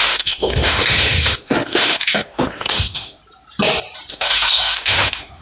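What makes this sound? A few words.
footsteps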